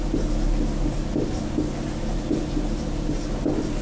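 Marker pen writing on a whiteboard: a string of short, faint strokes and taps over a steady low hum.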